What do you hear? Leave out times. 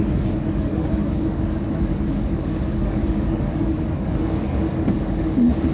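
Steady low hum inside an 81-726.1 'Baltiets' metro car standing at a platform, its onboard equipment running while the train waits to depart.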